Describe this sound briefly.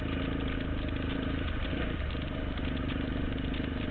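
Engine of an off-road vehicle running steadily at low speed as it rides along a dirt trail.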